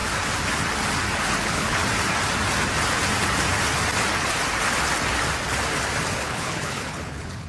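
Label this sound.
audience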